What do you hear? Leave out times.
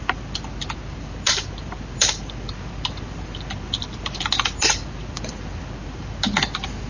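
Computer keyboard typing.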